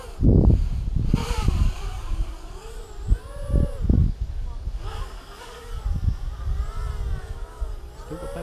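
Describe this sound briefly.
Quadcopter's electric motors and propellers whining, their pitch gliding up and down as the throttle changes.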